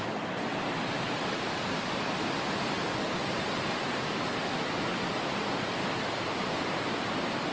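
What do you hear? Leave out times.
Waterfall water pouring down a rock face and crashing onto boulders and a pool: a steady, loud rushing.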